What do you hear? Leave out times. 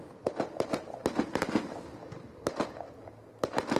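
Fireworks display.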